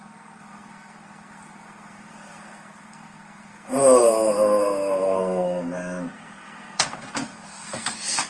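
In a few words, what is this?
human voice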